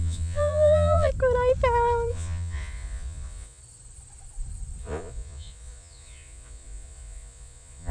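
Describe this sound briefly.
Insects, crickets by the tags, keep up a steady high-pitched drone.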